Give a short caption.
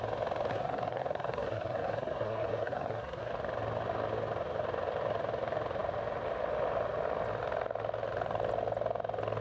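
Turbine police helicopter hovering low a few metres off the ground.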